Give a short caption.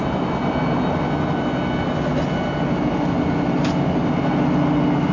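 Cummins diesel engine of a re-engined MAN 18.240 single-deck bus running steadily under way, heard inside the passenger saloon as a loud, even drone with fainter high-pitched whines above it.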